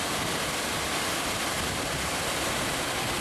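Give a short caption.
Water pouring over a lowhead dam and churning in the recirculating hydraulic at its foot: a loud, steady rush with no letup.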